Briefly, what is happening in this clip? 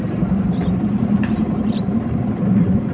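Outboard motor of a small river speedboat running steadily at cruising speed, one even drone with no change in pitch.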